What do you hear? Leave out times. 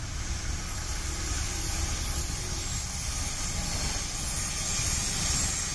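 A diesel-electric passenger train, locomotive CC204 with eight coaches, passes close by on a sharp curve. A low engine rumble builds as it approaches.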